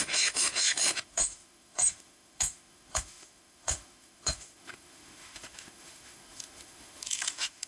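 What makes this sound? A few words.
file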